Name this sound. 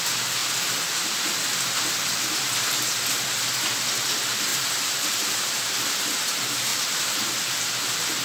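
rain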